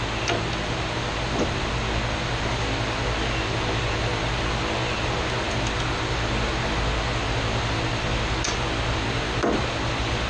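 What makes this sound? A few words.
wrench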